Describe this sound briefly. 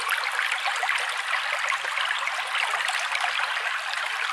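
Steady bubbling, trickling water, a continuous fizz thick with tiny pops.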